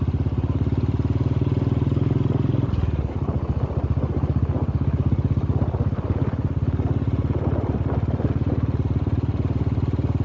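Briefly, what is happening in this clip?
Single-cylinder motorcycle engine running while riding, with an even pulsing beat.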